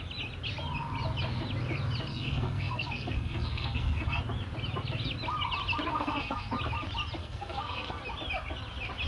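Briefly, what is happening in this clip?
Backyard chickens clucking as they forage, with many short, scattered clucks over a low background rumble.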